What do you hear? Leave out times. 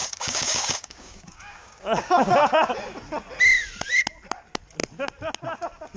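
Airsoft guns firing.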